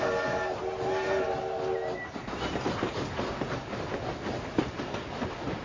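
Train horn blowing two chord blasts, the second longer, followed by the rhythmic clickety-clack of train wheels running over rail joints.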